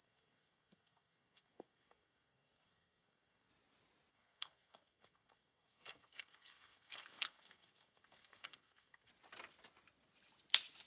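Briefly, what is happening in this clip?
Sticks and wood being handled and worked with a knife.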